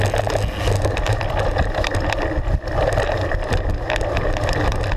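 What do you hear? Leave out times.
Mountain bike riding fast down a rough dirt trail: steady wind buffeting the microphone, with tyre noise and constant small knocks and rattles from the bike over stones and roots.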